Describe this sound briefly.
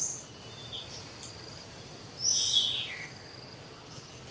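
Outdoor ambience.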